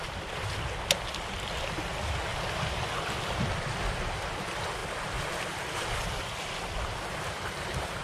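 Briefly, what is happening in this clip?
Sea waves washing and splashing among the concrete tetrapods of a breakwater, with wind buffeting the microphone.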